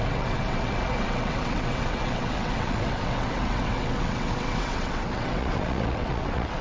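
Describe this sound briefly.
Helicopter rotor and engine noise heard from inside the cabin during the descent and landing, a loud, dense, steady rush.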